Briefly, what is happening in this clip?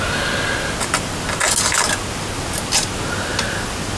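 Light plastic clicks and crackles from a squeeze bottle being squeezed.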